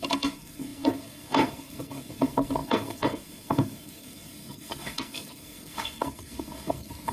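Cross-head screwdriver fastening the screws of a Yale HSA 3500 alarm siren's plastic cover, with handling of the case. It gives irregular clicks and knocks of tool on plastic, the loudest about one and a half seconds in, then lighter scattered ticking.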